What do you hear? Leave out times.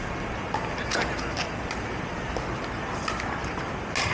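Pickleball rally: paddles striking a plastic pickleball, a series of sharp pops, over a steady hum of street traffic.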